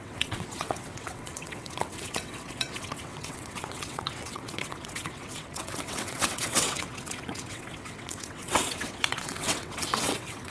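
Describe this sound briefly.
A cat chewing raw salmon close up.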